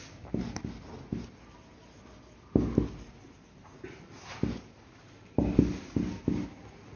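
Marker pen writing on a whiteboard: quiet, short strokes in a few separate clusters as a word is written out.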